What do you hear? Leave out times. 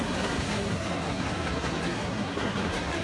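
Freight cars of a long mixed manifest train rolling past.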